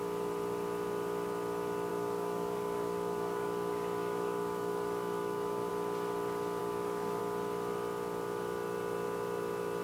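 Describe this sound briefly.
A steady hum of several held tones that never changes, with a few faint clicks as a pry tool and pliers work at the phone screen's frame on the hot plate.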